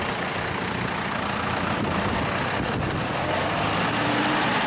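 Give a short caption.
John Deere 5085E tractor's four-cylinder turbocharged diesel engine running steadily as the tractor drives slowly past.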